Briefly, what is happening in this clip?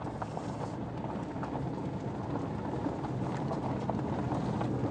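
Car driving, heard from inside the cabin.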